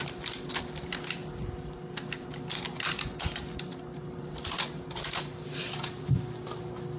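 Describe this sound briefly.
Irregular soft clicks and scrapes, bunched in small clusters, of a rubber spatula spreading whipped topping over ice cream bars in a parchment-lined loaf pan, over a faint steady hum.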